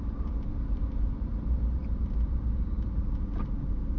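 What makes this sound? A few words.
car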